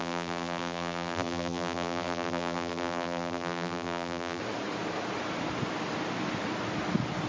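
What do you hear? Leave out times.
Electric articulated bus charging from an overhead pantograph charger: a steady rushing noise with a faint steady low hum.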